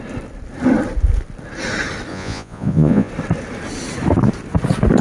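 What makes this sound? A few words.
footsteps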